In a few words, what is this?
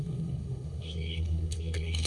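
bird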